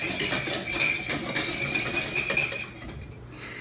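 Wire whisk beating miso dressing in a glass bowl, its tines clicking rapidly against the glass; the whisking stops about three seconds in.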